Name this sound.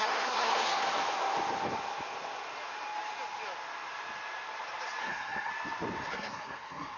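train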